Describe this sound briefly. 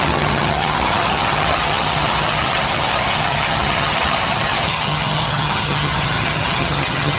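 English Electric Lightning's twin Rolls-Royce Avon turbojets running, a loud, steady jet noise.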